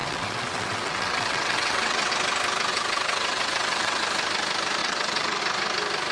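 Engines of passing parade vehicles: an old military jeep, then a Ford farm tractor's diesel engine running steadily close by as it tows a float.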